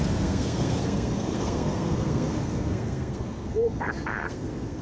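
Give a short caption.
Sea surf washing against rocks, with wind rumbling on the microphone.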